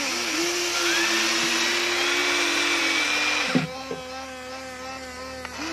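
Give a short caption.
Electric motors of a Huina remote-control toy excavator whining as its arm, bucket and tracks move.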